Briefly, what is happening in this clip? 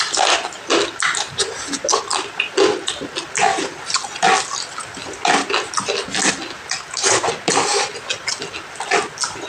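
Mouth sounds of eating chicken and rice by hand: chewing and lip smacks coming as many short, irregular smacks, with fingers working through the rice.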